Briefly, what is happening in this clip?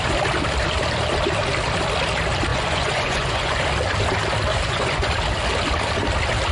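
A fast-flowing river rushing steadily over rocks, a constant even hiss of white water.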